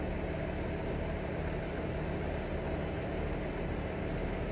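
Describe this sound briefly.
A ScotRail diesel train idles steadily throughout.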